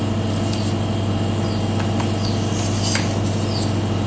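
Steady low hum of an egg incubator's machinery, with faint short falling peeps, about two a second, of chicks.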